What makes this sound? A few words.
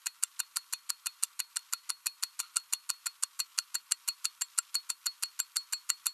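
watch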